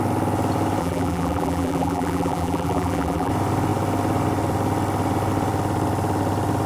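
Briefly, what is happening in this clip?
Loud, steady motor hum with a strong low drone, unchanging throughout.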